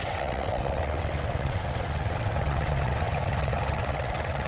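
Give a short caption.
Airbus AS350B3 single-engine turboshaft helicopter coming in to land, its main rotor beating steadily under the engine's noise.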